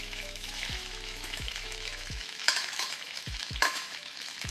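Pancetta fat sizzling in a pan as drained spaghetti is dropped in and moved about, with a steady frying hiss and a few sharp clicks, the clearest two near the middle and end.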